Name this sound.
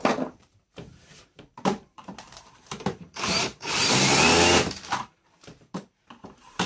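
power tool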